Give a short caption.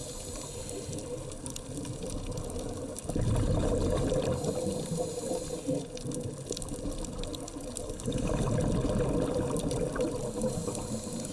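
Underwater sound of a scuba diver breathing through a regulator.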